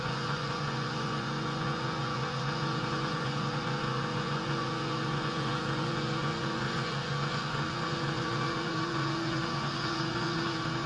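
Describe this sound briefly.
Pressure washer running steadily under load, its engine hum drifting slightly in pitch over a constant hiss.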